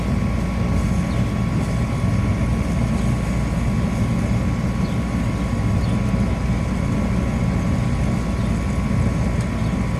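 Steady low outdoor rumble with a faint steady high tone and a few faint ticks.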